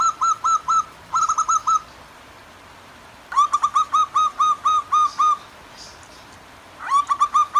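Zebra doves (perkutut) calling: four quick runs of short, clear repeated cooing notes, each run lasting one to two seconds. Beneath them is a faint steady sound of running water.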